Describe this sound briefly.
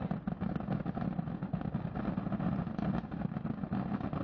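Mass discharge of firework rockets, thousands of bursts so close together that they run into one continuous rumble with sharper cracks standing out through it.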